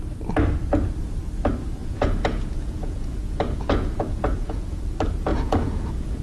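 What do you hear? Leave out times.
Irregular metal clicks and knocks as the magnetic chuck of an SG1200 surface grinder attachment is slid forward and seated in its clamp on a belt grinder, over a steady low hum.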